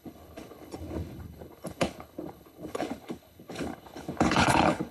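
Scissors snipping and working at a cardboard toy box's packaging, with scattered sharp clicks and one louder scraping burst about four and a half seconds in.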